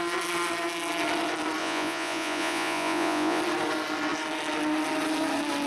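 Porsche 911 GT3 Cup race cars' flat-six engines running hard as the pack goes by, one high engine note held and slowly falling in pitch.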